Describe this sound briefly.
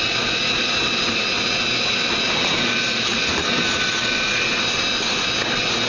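Vacuum cleaner motor running steadily with a high whine while cleaning a pickup's carpet and door sill.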